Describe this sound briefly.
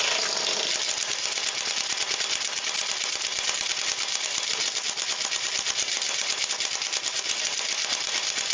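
Power hammer pounding glowing steel in rapid, even blows, the forge-welding of a heavy wrought pull plate.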